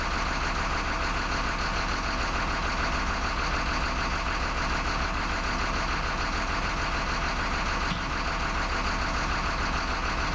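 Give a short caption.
An engine running steadily at an even speed, a constant low hum with a busy mechanical drone above it.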